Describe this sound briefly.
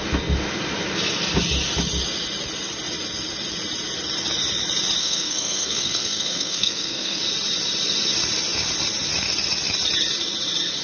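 Pégas fine-cut band saw running, its fine-tooth blade cutting through a butterfly-profiled wooden block to slice off a thin veneer piece.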